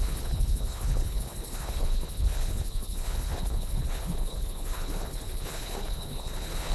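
Insects trilling: a high, fast-pulsing chirr with a thin steady whine below it, over a constant low rumble on the microphone.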